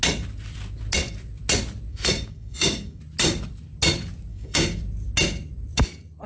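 A hammer striking the handle of a large steel hook spanner set on a hydraulic cylinder's gland nut, turning the gland. About eleven evenly paced metal blows, a little under two a second, each ringing briefly.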